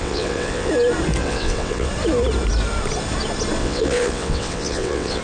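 A flock of white pigeons cooing: three short, low coos spaced a second or two apart.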